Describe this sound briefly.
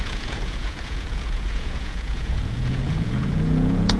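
Pickup truck driving on a wet, muddy gravel road, heard from inside the cab: a steady low rumble of tyres and road noise.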